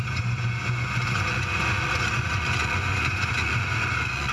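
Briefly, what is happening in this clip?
A desert race car's engine runs steadily at speed, heard from inside the cockpit together with drivetrain and road noise.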